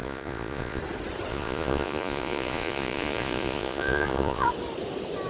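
Ocean surf washing on a beach, a steady rush that swells about one and a half to three and a half seconds in, with wind rumbling on the microphone.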